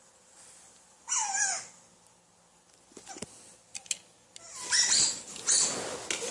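Recorded otter calls played back: a high squealing call that falls in pitch about a second in, then a run of high squeaks and chirps near the end, with a few handling clicks between.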